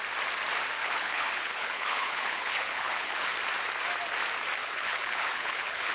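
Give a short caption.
Large concert audience applauding: steady, dense clapping of many hands.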